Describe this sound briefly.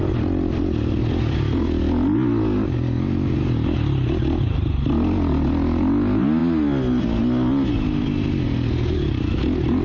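Husqvarna FC 350 single-cylinder four-stroke motocross engine being ridden hard, revving up and down repeatedly as the rider accelerates, shifts and backs off through the track's jumps and turns.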